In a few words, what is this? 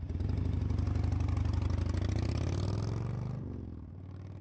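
vehicle engine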